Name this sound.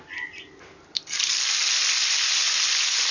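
frying food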